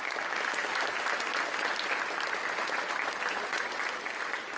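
Audience applauding, a steady mass of hand claps that begins to die down near the end.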